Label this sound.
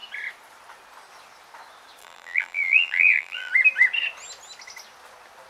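songbird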